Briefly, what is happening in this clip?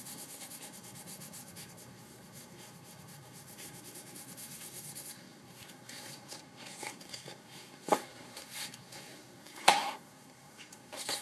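Hands rubbing and smoothing paper on a cutting mat, pressing a red paper cutout down onto white card: long stretches of scratchy rubbing, with a few sharp paper taps and snaps.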